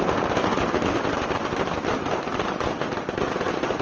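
A string of firecrackers going off in a rapid, unbroken crackle.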